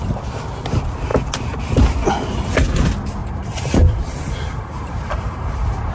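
Doors and latches of a 2022 Land Rover Defender 110 being handled: a few light clicks and knocks, then two heavier thuds about two and a half and three and a half seconds in, the second a door shutting.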